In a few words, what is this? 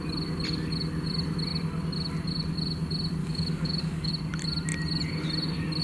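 insect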